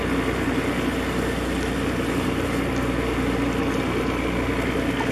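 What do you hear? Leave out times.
A ship's engine droning steadily, with a low hum beneath and no change in pitch or level.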